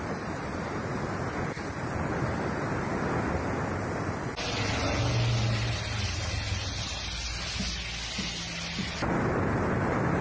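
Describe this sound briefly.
A steam cleaner's nozzle hissing as it jets dry steam, the hiss changing abruptly in character several times.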